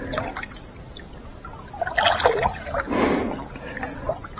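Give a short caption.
Small irregular splashes and sloshing of water from a hooked chub struggling at the surface while being played on a fly line.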